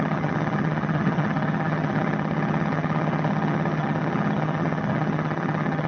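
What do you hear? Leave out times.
A steady engine-like hum of several even tones.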